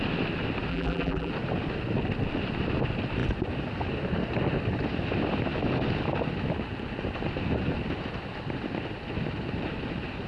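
Wind rushing over the microphone and snow hissing under sliding gear as the camera moves downhill behind a snowboarder, with sharp knocks about one and a half and three and a half seconds in.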